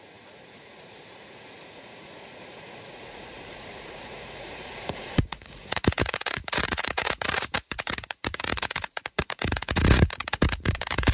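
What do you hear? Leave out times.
Firework fountain spraying sparks with a steady hiss that grows steadily louder.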